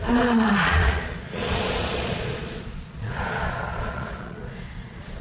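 A woman breathing hard from exertion during a floor bridge exercise, with long breathy exhales and a short voiced grunt about half a second in.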